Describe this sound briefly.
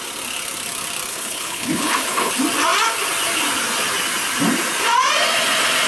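Electric bike's rear hub motor spinning the back wheel freely under throttle.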